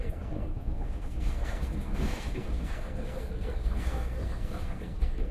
Sanyi Township, Taiwan - Local Train
from Tongluo Station to Tai'an Station, Binaural recordings, Zoom H4n+ Soundman OKM II